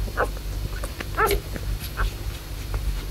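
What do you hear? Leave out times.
Newborn Italian Greyhound puppies giving short, high squeaks and whimpers while they nurse, a handful of separate cries.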